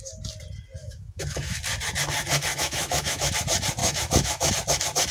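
Sandpaper rubbed back and forth over dried, rough cement studded with beads, sanding the surface down to bring out the beads. The strokes are quieter and broken at first, then pick up about a second in as a quick, even train of rasping strokes.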